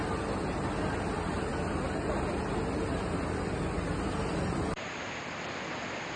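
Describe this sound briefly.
Loud, steady rush of muddy floodwater pouring and cascading.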